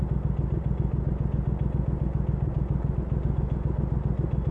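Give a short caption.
Triumph Scrambler 900's parallel-twin engine idling steadily through an Arrow aftermarket exhaust, with an even, unchanging beat.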